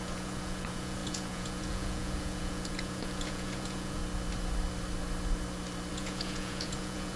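A few scattered light clicks of a computer keyboard and mouse over a steady electrical hum.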